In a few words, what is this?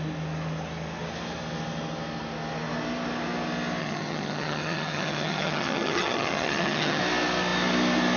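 UTV engine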